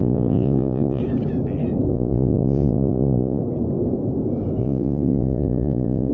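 Wind buffeting the microphone: a steady low rumble, a little louder at the start.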